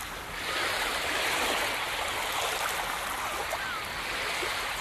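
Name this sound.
ocean waves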